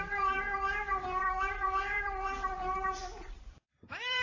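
A kitten's long, drawn-out meow held on one wavering pitch for several seconds, then cut off abruptly. Just before the end a second cat starts a loud meow that rises sharply at its start.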